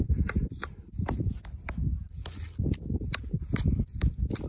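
Air bladders of bladder wrack seaweed popping one after another as gloved fingers squeeze them: a quick series of sharp little pops, about three a second, over the low rustle of the seaweed being handled.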